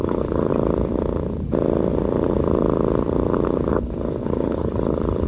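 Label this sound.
cat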